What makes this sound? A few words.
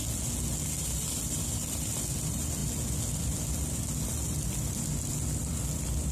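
grilling fish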